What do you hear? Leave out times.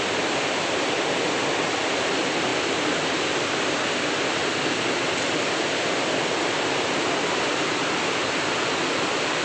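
Shallow rocky stream flowing over stones.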